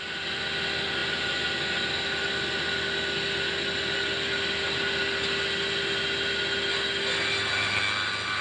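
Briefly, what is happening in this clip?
Large log band sawmill running steadily, its blade ripping lengthwise through a log: an even, unbroken sawing noise with a steady whine over it.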